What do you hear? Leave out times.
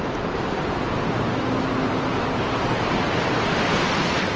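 Sea surf: waves breaking and washing up the shore in a steady rush.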